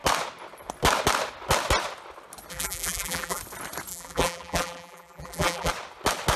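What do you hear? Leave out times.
Rapid pistol fire from a Tanfoglio Stock 2: sharp shots, mostly in quick pairs, in strings separated by short pauses.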